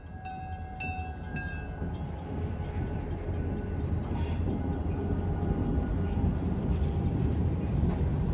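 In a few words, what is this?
train horn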